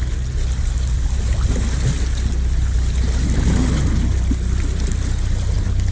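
Wind buffeting the microphone with a steady low rumble, over small waves lapping and washing against shore rocks.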